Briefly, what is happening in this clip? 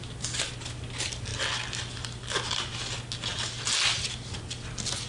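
Crepe-paper streamer rustling and crinkling in short bursts as it is folded and pressed by hand onto hot-glued foam board.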